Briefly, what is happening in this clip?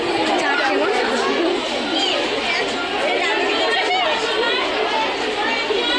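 Chatter: several voices talking at once and over one another, none clear enough to make out.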